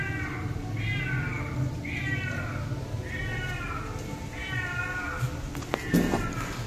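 An animal calling over and over, about six short wavering cries roughly once a second, then a single thump near the end.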